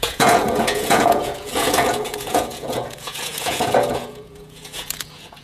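Hot charcoal lumps poured into a barbecue, clattering and scraping against each other and the metal. The clatter lasts about four seconds, then dies away to a few scattered clinks.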